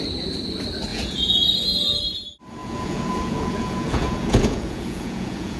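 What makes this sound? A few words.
subway train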